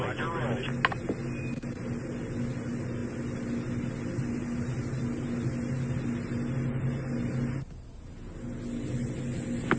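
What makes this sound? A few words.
electrical hum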